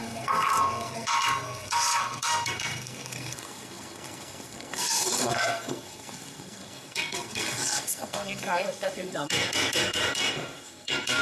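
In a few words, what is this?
spatula stirring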